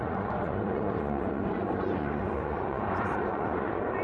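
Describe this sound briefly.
Avro Vulcan XH558's four Rolls-Royce Olympus turbojets in a loud fly-past with the Vulcan howl.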